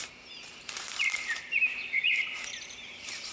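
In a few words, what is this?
birds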